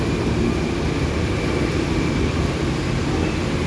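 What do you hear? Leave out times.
Steady rumble of street traffic noise, with no distinct events standing out.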